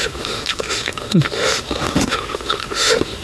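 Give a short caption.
A person eating close to the microphone: wet chewing and biting with many sharp mouth clicks and smacks, and a few brief falling pitched sounds among them.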